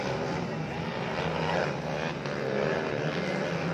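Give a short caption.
Several motocross bikes at a distance, their engines revving and dropping as they race around a dirt track, the pitch rising and falling throughout.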